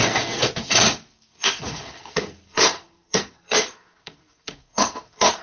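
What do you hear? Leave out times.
Plastic and metal parts of a boombox being pried, snapped and handled during stripping: a string of sharp clicks, snaps and clatters, with two longer stretches of crackling and rattling.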